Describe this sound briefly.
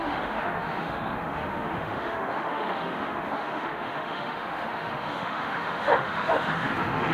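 NSW 59 class 2-8-2 steam locomotive 5917 working along the line.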